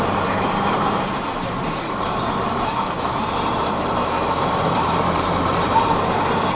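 Truck engine droning steadily with road and tyre noise while cruising at road speed, heard from inside the cab.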